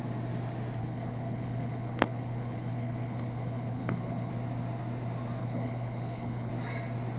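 Steady low mechanical hum of running aquarium equipment, with one sharp click about two seconds in and a fainter click a couple of seconds later.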